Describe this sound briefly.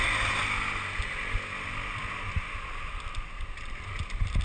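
Bicycle rolling over cobblestones: a constant jolting rumble and rattle carried through the camera mount.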